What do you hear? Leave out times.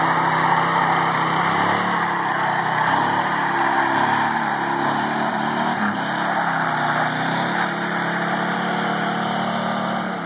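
1972 Chevrolet pickup's 454 big-block V8 held at high revs in a burnout, the tyres spinning on tar with a dense rushing hiss.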